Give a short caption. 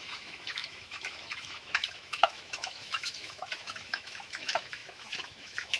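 Wild boar pigs feeding at a trough on chopped banana stem: irregular crunching, smacking and snuffling.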